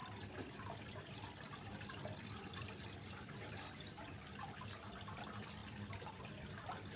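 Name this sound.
cricket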